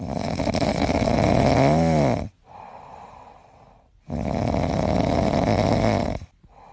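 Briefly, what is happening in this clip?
Small Chihuahua snoring loudly in deep sleep.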